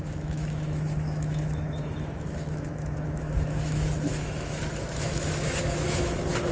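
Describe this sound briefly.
Motor oil glugging out of a plastic jug into a funnel in the engine's oil filler, topping up an engine that reads about three-quarters of a quart low. A steady low hum runs underneath, with a couple of small knocks from handling the jug.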